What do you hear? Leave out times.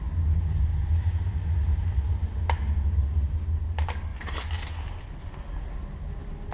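Camera handling noise against metal panels.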